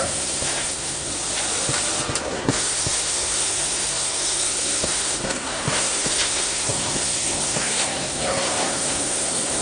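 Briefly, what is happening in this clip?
Automated cactus-cutting planting machine running.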